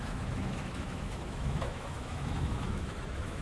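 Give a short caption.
Heavy monsoon rain pouring steadily and splashing on paving and grass.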